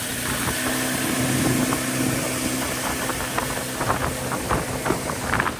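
Tiller-steered outboard motor running at speed across the water, its steady drone mixed with wind buffeting the microphone. A few short knocks come in the second half.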